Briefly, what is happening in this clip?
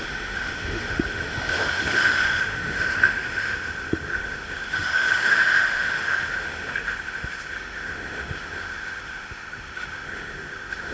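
Shallow sea water sloshing and gurgling around a wading angler's legs.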